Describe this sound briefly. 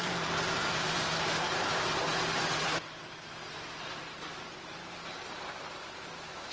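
Liebherr R964 hydraulic excavator's diesel engine running loud with a steady low hum.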